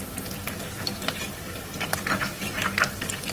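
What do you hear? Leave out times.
Egg-coated chicken drumsticks frying in hot oil.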